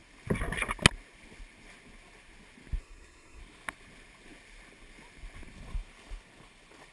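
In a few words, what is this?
horse splashing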